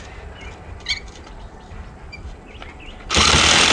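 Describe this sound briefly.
Scattered bird chirps over a low hum.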